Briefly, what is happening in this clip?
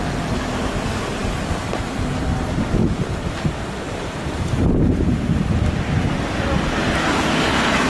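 Yamaha Cygnus-X SR scooter's single-cylinder engine running through an aftermarket Realize Racing exhaust.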